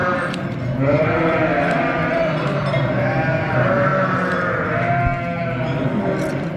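Several sheep bleating, one call after another and often overlapping, through the whole stretch.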